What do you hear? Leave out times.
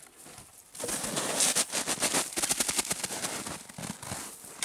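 Folding pruning saw with coarse teeth cutting through a dead branch by hand.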